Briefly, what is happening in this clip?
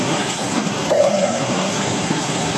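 Steady rushing noise of an airliner cabin: engines and air system.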